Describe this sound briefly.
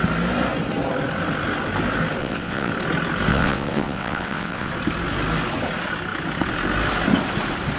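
Land Rover Discovery TD5's five-cylinder turbodiesel engine running off-road.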